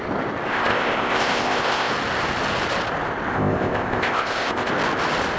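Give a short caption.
Wind buffeting the camera microphone during tandem paraglider flight.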